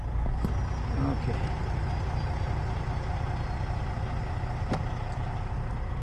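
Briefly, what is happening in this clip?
Kenworth semi truck's diesel engine running steadily, its hydraulic PTO engaged.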